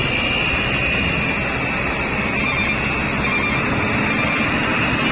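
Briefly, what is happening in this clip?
A Mitsubishi Colt L300 pickup's engine running hard and steady as it labours through deep mud, wheels turning in the muck while people push, with voices mixed in.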